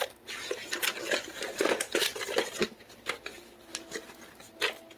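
Plastic and paper packaging of a DVD box set being handled and searched through: irregular clicks, taps and rustles.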